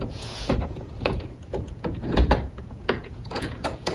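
Irregular small clicks and taps of a bobbin being lifted out of a sewing machine's drop-in bobbin case and handled between the fingers.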